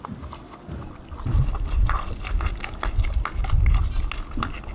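Dogs licking and chewing a raw egg off concrete right beside the microphone: wet lapping and smacking with many sharp clicks, and heavy low thumps from about one and a half seconds in.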